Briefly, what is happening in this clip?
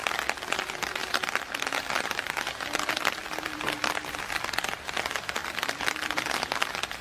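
Rain falling steadily, a dense crackling patter of drops.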